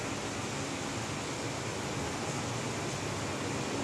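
Steady, even hiss of classroom room noise, with no distinct events.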